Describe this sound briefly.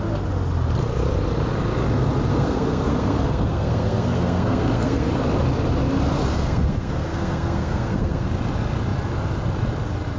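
Motorcycle engine running as the bike pulls away through traffic and rides on.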